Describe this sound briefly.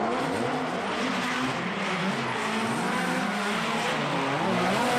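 Drift cars on track, engines revving up and down over and over through the slides, with tyres squealing. Loud throughout.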